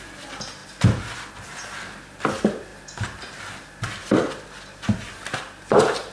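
Wooden rolling pin rolling dough out thin over a floured cloth on a kitchen counter, with repeated sharp knocks about a second apart as it bumps the worktop.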